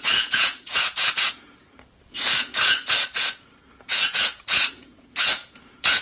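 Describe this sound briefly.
Aerosol gun-cleaner spray squirted into a pistol barrel in many short hissing bursts, coming in quick clusters with brief pauses between them.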